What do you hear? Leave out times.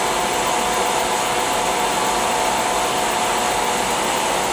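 Steady whir of a Wilson 2 RepRap 3D printer as its extruder stepper motor slowly feeds filament through the heated extruder, over the printer's fan noise: an even hiss with a few steady tones that does not change.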